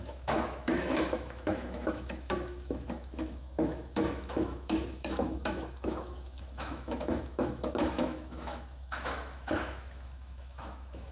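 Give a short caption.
Wooden spatula scraping and tapping against a nonstick frying pan as egg whites are stirred and scrambled in hot oil, in many short irregular strokes over a light sizzle.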